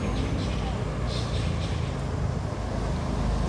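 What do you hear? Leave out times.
A road vehicle passing by.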